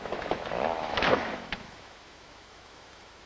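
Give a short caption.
Two-stroke chainsaw running at full throttle.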